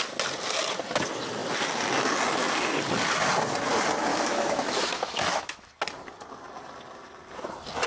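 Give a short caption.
Skateboard wheels rolling over pavement with a steady rumble, broken again and again by sharp clacks of the board hitting the ground as tricks are popped and landed.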